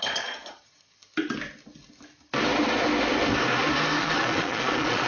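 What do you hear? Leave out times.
A few clinks and knocks.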